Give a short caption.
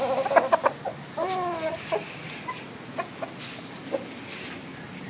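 Chicken clucking.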